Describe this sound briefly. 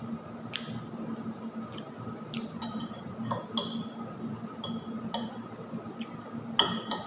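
Eating sounds at a table.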